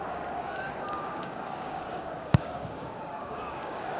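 Stadium crowd noise at a low, steady level, with one sharp thump of a football being kicked about two and a half seconds in, the corner kick being struck.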